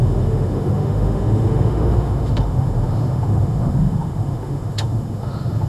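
Car cabin noise while driving slowly: a steady low engine and tyre rumble, with a few light clicks.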